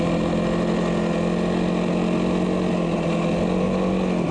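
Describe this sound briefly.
Small motorbike engine running steadily under way, its pitch rising and falling with the throttle.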